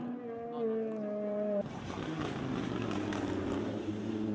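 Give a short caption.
Rally car engines revving hard as the cars pass one after another, pitch climbing and dropping with throttle and gear changes.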